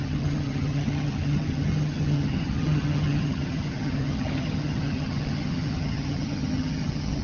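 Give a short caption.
Steady low mechanical rumble with a constant low hum throughout, and a few faint clicks.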